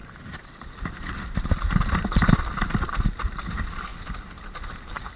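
Mountain bike descending a rough, rocky forest trail, its tyres crunching over dirt and stones while the bike rattles and clatters with many small knocks. It grows louder about half a second in as the bike reaches the rough ground.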